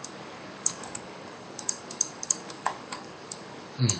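Scattered, irregular clicks of a computer keyboard and mouse, about a dozen sharp taps over a steady faint background hiss, as keys such as Shift and Alt and the left mouse button are pressed.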